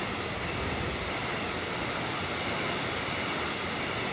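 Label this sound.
train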